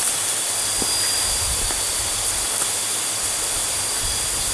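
Steady outdoor background hiss with a faint, thin high-pitched tone running through it.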